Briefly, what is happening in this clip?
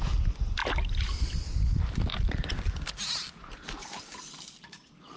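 Rumbling handling noise on a GoPro's microphone.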